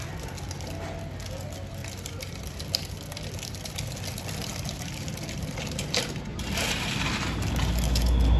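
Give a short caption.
Toy dump truck's wheels rolling and scraping on gritty pavement tiles, in short gritty spells and a few clicks.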